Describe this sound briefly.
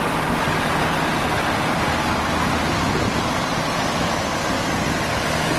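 CP Series 592 diesel multiple unit's engine running steadily at a constant level.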